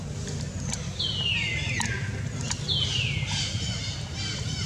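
Animal calls: two high, falling calls, each under a second long, then a quick run of short high chirps. A few sharp clicks sound over a steady low background hum.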